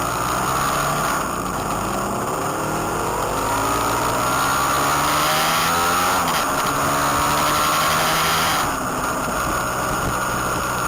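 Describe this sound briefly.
Motorcycle engine under way, pulling through the gears: its pitch climbs, drops and climbs again several times. Heavy wind rush on the microphone comes and goes over it.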